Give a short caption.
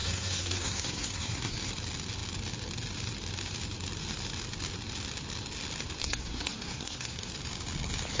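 Phantom Vibrant Voltage firework fountain burning on the ground.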